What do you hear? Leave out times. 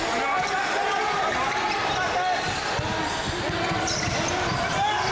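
Live basketball game in a large gym: a basketball bouncing on the hardwood court under the continuous calls and chatter of players and spectators, echoing in the hall.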